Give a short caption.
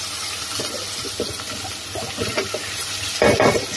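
Chopped onions sizzling as they fry in hot oil in a metal pan, being cooked until soft and coloured. A wooden spatula scrapes and knocks against the pan as they are stirred.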